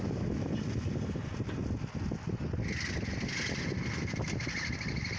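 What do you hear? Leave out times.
Tractor engine running under load, driving a VOGEL NOOT TST 300 mulcher whose rotor is shredding young shoots and brush in the ground. It is a steady engine hum under continuous crunching and clattering from the mulcher.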